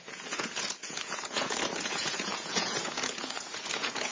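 Sheet of packing paper crinkling and rustling continuously as it is unfolded by hand.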